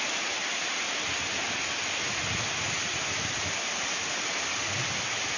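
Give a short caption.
Waterfall pouring into a rock pool: a steady, even rush of falling water.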